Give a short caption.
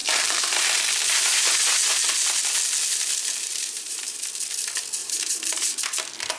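Homemade lead shotgun pellets shaken around in a round stainless wire-mesh sieve: a dense, hissing rattle of small shot rolling and clicking over the mesh, screening out oblong, imperfect pellets. A single knock comes just before the rattle starts.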